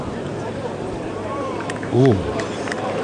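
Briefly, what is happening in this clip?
Open-air ambience of a hushed golf gallery around the green while a long putt rolls.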